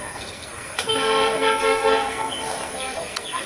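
A horn sounds once, starting about half a second in and holding steady for just over a second, followed a little later by a single sharp click.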